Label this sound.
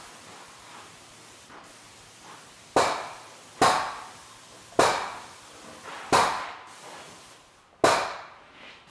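spray gun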